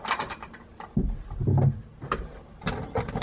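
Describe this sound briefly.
Irregular sharp metallic clicks and clinks as a magnetic pickup tool taps and scrapes against the seat-hinge hardware, fishing out a loose nut, metal plate and washer.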